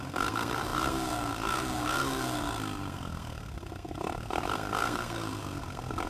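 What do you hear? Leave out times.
Suzuki DR-Z125L's single-cylinder four-stroke engine, breathing through a Yoshimura Alpha slip-on exhaust, revved repeatedly while standing still. The pitch climbs and falls again over and over, quick blips alternating with longer sweeps.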